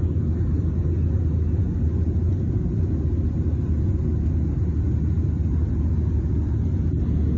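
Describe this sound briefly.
Jet airliner cabin noise during the climb after takeoff: the engines and rushing air make a steady, deep rumble.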